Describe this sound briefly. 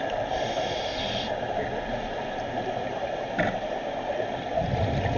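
Scuba breathing through a regulator, heard underwater.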